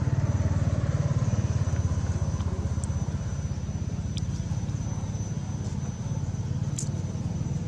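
An engine running steadily, a low even drone with a fast pulse, under a thin steady high tone. A few light clicks, the sharpest about six and a half seconds in.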